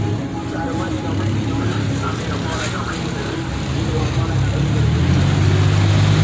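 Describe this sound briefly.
A motor vehicle passing close by on the street.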